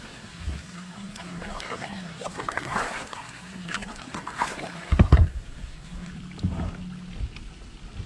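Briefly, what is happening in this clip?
Kayak paddling: the paddle blades dip and splash in the water at an uneven rhythm.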